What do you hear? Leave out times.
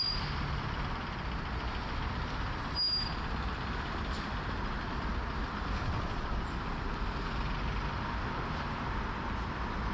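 City street traffic: a steady low rumble of passing cars and buses, with a few faint, short, high squeaks over it.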